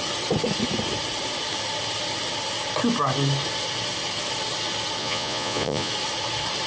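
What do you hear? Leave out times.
Steady hiss of water running from a bathroom sink tap.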